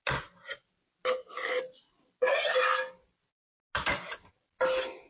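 A spoon scraping sticky marshmallow creme out of a stainless steel mixing bowl, in a series of short scrapes.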